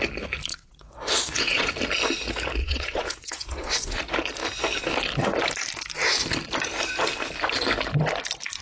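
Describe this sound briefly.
Eating sounds: crunching and chewing of sauce-glazed chicken and slurping of black bean sauce noodles, coming in clusters with short pauses.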